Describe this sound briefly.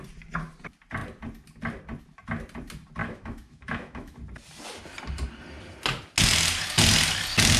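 Ryobi cordless impact wrench hammering wheel lug nuts loose.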